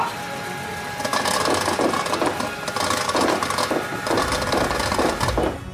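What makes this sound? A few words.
ping-pong balls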